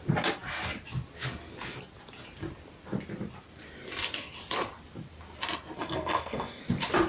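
Kitchen knife cutting at a pike's head on a wooden cutting board: a string of short, irregular knocks and crunches.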